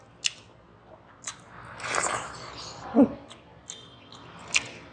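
Close-up mukbang eating sounds: wet mouth clicks and smacks of a man chewing soft khichri eaten by hand, with a soft squish around two seconds in and a brief hum about three seconds in.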